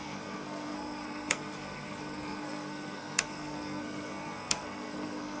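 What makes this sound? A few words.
rotary switch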